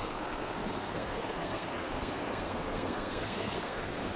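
Steady rush of a flowing river, with a continuous high-pitched chorus of cicadas over it.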